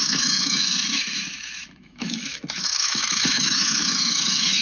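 Battery-powered TOMY James toy engine's electric motor and gearbox running. The sound is not very normal, and the owner suspects something is wrong inside. It drops away briefly about two seconds in, then starts again.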